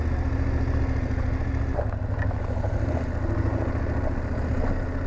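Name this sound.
motorcycle engine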